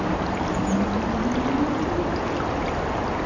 Hågadalen-Nåsten, near Stabbymalm, Uppsala, Sweden - birds singing near streamlet in Håga forest
a warm day in February. recorded with H2n set on a treestump, 2CH mode
Svealand, Sverige, February 2020